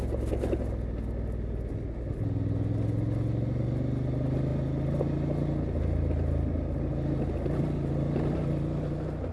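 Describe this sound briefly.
Honda XL750 Transalp's 755 cc parallel-twin engine pulling on the move, its pitch climbing and dropping back several times as the throttle is opened and eased, steadier in between.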